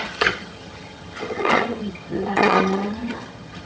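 A metal cooking utensil clinks sharply twice against a wok or plate, then clatters again, with a short wordless voice sound near the middle.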